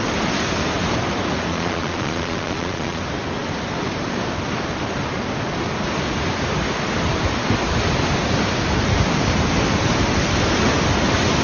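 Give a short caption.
Sea waves breaking and washing over shoreline rocks.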